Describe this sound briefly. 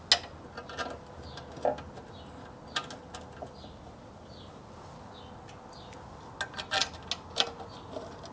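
Sparse light clicks and knocks of metal motorcycle parts and hand tools being handled during assembly, in clusters.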